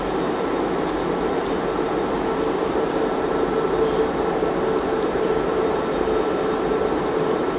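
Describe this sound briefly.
Steady engine and airflow noise inside the cabin of an Airbus A320 airliner descending to land, with a steady hum running through it.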